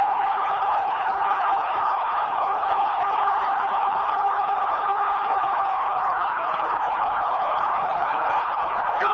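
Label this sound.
commentator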